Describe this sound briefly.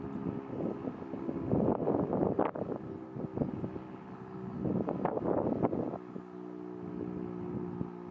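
The Federal Signal Model 5 three-phase siren at the low end of its run: a low drone of several steady tones.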